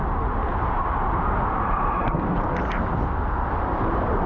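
Steady rushing of water and sliding bodies inside an enclosed water-slide tube, with a few faint ticks from bumps against the tube wall.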